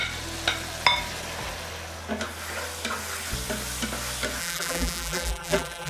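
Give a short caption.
Shelled shrimp scraped off a plate into hot oil in a wok and stir-fried with a wooden spatula, sizzling steadily.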